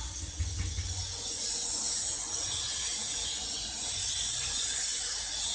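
Steady high hiss of a paratha cooking on a hot tawa over a gas burner, with a brief low rumble about half a second in as it is turned.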